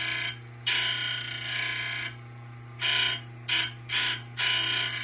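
Simington 451C chain grinder's wheel grinding a chainsaw cutter tooth in about six separate touches, each a high-pitched grinding screech, with longer grinds about a second in and near the end. Under them runs the steady low hum of the grinder's motor.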